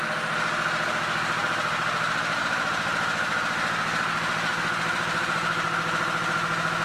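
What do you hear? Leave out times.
2022 Harley-Davidson Sportster S's Revolution Max 1250T V-twin idling steadily just after being started, with a steady high whine over the idle that sinks slightly in pitch.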